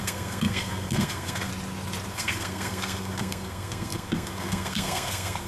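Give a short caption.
A handful of light clicks and taps, spaced irregularly, from multimeter test probes being touched against a carbon-fibre drone frame and its connectors during continuity testing, over a faint steady hum.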